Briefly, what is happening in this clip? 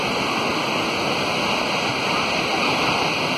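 Steady rushing of a waterfall and its stream, an even wash of falling water with no breaks.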